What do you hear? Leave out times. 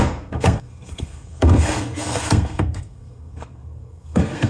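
Plastic bottles and clear plastic organiser bins being handled and set down, with scattered hollow knocks and thunks as they are placed in the cabinet under the sink. A low steady hum runs beneath.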